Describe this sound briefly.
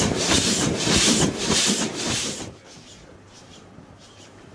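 Steam locomotive working, a steady hiss with evenly spaced exhaust beats.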